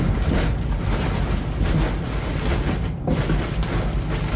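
Plastic bags crinkling and rustling against cardboard as packages are dug out of a box, with a sharp knock about three seconds in. A steady low hum runs underneath.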